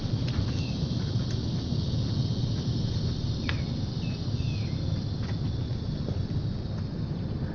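A steady, high-pitched insect drone that fades away near the end, over a low, steady outdoor background noise, with a few faint short chirps.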